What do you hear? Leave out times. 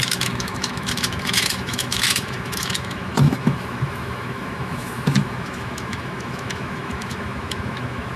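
A plastic Pyraminx puzzle twisted rapidly by hand.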